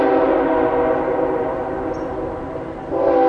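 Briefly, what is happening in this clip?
Diesel freight locomotive's air horn sounding two long blasts, a chord of several tones.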